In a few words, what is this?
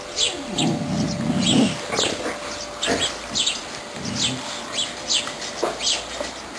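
bird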